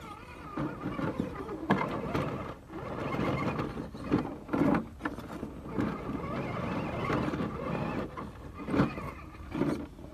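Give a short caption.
Electric RC rock crawler's motor and drivetrain whining, rising and falling in pitch as the throttle is fed in and eased off, with knocks and scrapes of the tires and chassis against rock.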